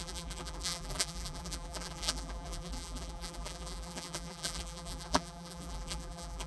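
Small fire of damp kindling and birch bark just catching, sizzling with irregular crackles and sharp pops, the loudest two about two and five seconds in.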